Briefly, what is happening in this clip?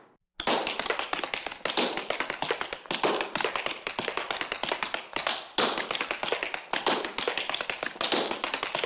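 Tap shoes' metal toe and heel plates striking a hard floor in fast rhythmic tap-dance patterns.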